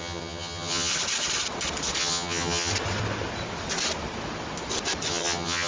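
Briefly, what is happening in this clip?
A small piece of purpleheart being sanded by hand, rubbed back and forth on a sheet of sandpaper laid flat on the bench.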